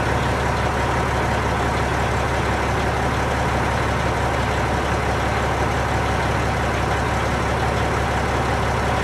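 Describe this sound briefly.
Diesel engine of a 2005 Freightliner Columbia 120 semi truck idling steadily through a 6-inch Dynaflex Bull Hauler exhaust stack, a deep, even rumble.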